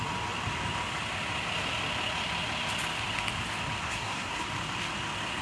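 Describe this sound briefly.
A vehicle engine idling steadily under a constant hiss, with a faint steady tone running through it.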